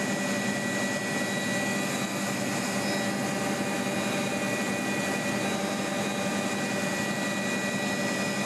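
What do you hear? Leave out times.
Helicopter engine and rotor noise heard from inside the cabin in steady flight: a loud, even drone with a steady high whine over it.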